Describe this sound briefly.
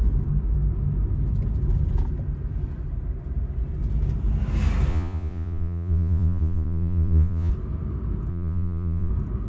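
Steady low rumble of a car driving along a road, heard from inside the moving car.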